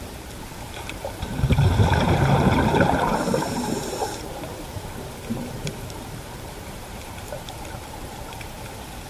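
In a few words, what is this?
scuba bubbles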